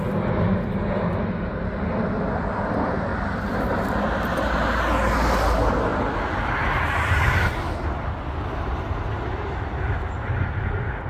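Outdoor ambient noise with a steady low rumble. A louder, hissing swell builds from about three and a half seconds in and cuts off suddenly about seven and a half seconds in.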